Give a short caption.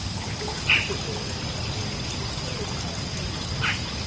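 Woodland ambience: a steady high-pitched insect drone.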